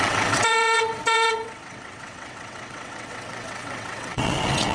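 Two short toots of a truck horn about a second in, each one steady in pitch. They follow a running engine.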